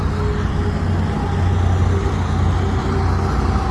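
Small crawler dozer's diesel engine running steadily close by, a low, even drone.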